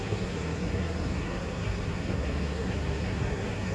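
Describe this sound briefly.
Steady hiss with a low hum from air conditioning in a dining room, unchanging throughout.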